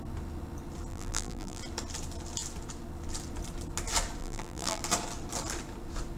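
Foil wrapper of a basketball card pack crinkling and tearing as it is pulled open by hand, a run of crackles from about a second in until near the end.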